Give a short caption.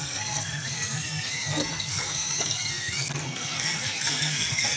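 WPL D12 RC pickup's small brushed electric motor and gearbox whining as the truck drives, the pitch wavering up and down with the throttle over a steady low hum.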